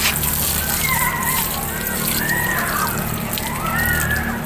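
Water poured from a tin can splashing onto soil around a chili plant, with scattered drips. Several short tones that rise and fall sound over it.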